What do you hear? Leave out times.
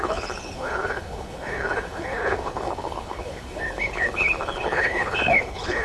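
A chorus of marsh frogs croaking, many rapid pulsed calls overlapping one another.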